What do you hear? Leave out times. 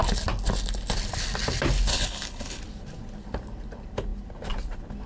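Plastic wrapper and seal being torn and crinkled off a 2021 Leaf Ultimate Draft Football trading card box, with sharp snaps and clicks of plastic and cardboard.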